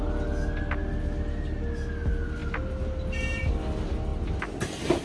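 A double-decker bus running, heard from the upper deck: a steady low rumble, with a whine that rises slowly and then falls over about three seconds. Near the end come a few knocks.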